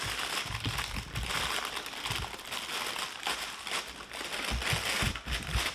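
Clear plastic bag crinkling and crackling as it is handled and pulled open, with a few dull bumps from the toy pieces inside.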